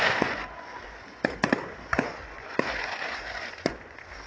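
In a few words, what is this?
fireworks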